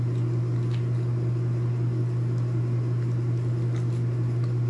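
Steady, loud low hum with no change in pitch, with a few faint ticks as pomelo segments are pulled apart by hand.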